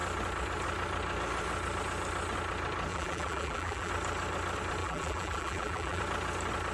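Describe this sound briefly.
A model tractor's engine running steadily, a constant even drone with a steady hum and no change in speed.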